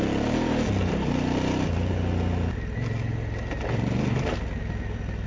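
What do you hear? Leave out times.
Honda Africa Twin CRF1000's parallel-twin engine under way, its pitch rising and falling again and again as the rider opens and closes the throttle.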